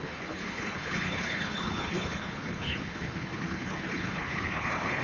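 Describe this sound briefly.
Road traffic on a city street: vehicles going by.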